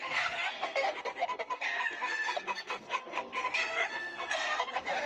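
Gamecocks crowing and clucking, several calls overlapping without a break.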